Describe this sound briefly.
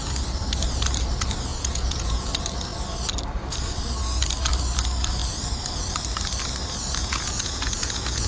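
Aerosol spray-paint can hissing steadily as a large area of a graffiti piece is filled in on a concrete wall, over a low rumble.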